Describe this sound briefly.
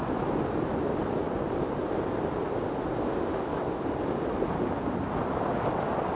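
Sport luge sliding fast down a packed-snow toboggan track: a steady rumble from the runners on the snow, mixed with wind buffeting the microphone.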